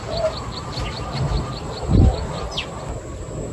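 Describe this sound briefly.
Doves cooing in repeated soft low notes.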